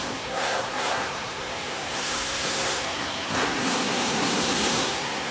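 Factory floor noise: a steady machine hum with several separate bursts of hissing.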